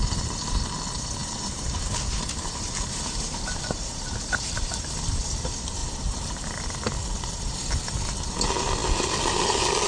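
Fray Bentos mince beef and onion pie sizzling in its tin inside a lidded stainless steel billy can over a campfire, a steady hiss with small scattered crackles. About eight and a half seconds in there is a click and the sizzle grows louder as the lid is lifted and steam pours out.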